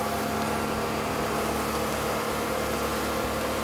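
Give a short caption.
Suzuki 300 four-stroke outboard running at cruising speed as the boat planes across open water, a steady engine drone mixed with the rush of water past the hull.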